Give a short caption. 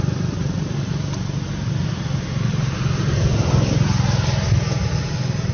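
A motor engine running steadily, a low hum, with a thin, steady high-pitched whine above it.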